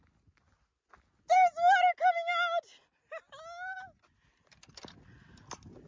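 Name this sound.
woman's voice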